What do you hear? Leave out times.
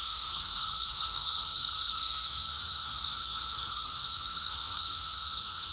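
Chorus of 17-year periodical cicadas.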